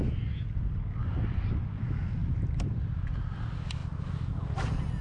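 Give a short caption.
Wind buffeting the microphone as a steady low rumble.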